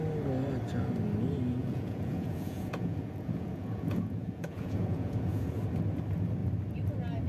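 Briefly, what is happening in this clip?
Inside a moving car's cabin: steady low engine and tyre hum while driving on city roads, with a few light clicks.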